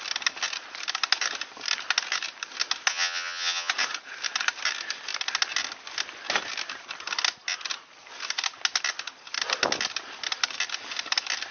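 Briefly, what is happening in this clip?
Mountain bike rattling and clattering over a rough dirt and gravel trail, picked up by a handlebar-mounted camera.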